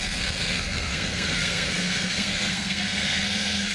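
Falcon 9 first-stage Merlin engine on its landing burn, heard from the drone ship deck: a loud, steady roar with a low hum under it.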